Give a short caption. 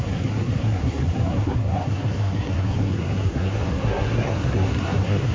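A motor vehicle's engine running steadily with an even low rumble.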